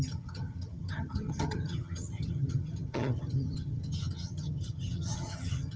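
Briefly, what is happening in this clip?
Fingers patting and rubbing liquid over risen bread dough on a metal baking tray: soft, irregular ticks and clicks.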